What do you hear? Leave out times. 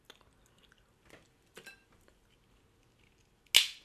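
Cooked Dungeness crab leg shells being cracked and snapped apart by hand.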